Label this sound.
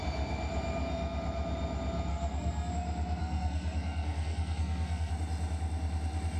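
diesel locomotive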